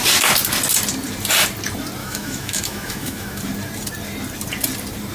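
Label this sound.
feeler gauge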